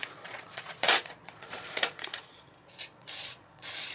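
M390 steel knife blade with a fine CBN-stone finish slicing through hand-held newspaper: a few short scratchy cutting and rustling strokes, the sharpest about a second in. The edge catches and tears the paper in places instead of slicing cleanly.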